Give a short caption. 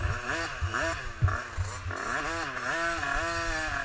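Small youth dirt-bike engine revving up and down as the rider opens and closes the throttle, with one short stretch held at steady revs. It is heard close from an onboard camera, under constant low thumps and wind buffeting from the rough track.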